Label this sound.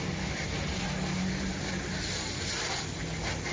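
hose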